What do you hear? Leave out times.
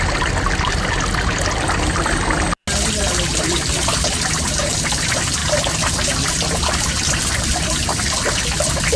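Water trickling and splashing into a pool, heard as a steady wash across several clips that cut in and out abruptly.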